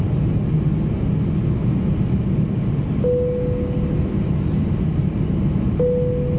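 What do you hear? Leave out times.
Steady cabin noise of an Airbus A350-900 in flight, heard inside the cabin at a window seat: the rumble and rush of its Rolls-Royce Trent XWB-84 engines and airflow, with a low hum.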